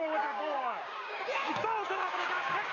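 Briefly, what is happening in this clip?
Basketball game sound in a gym: several voices of players and spectators calling out over one another, and a basketball bouncing on the hardwood court.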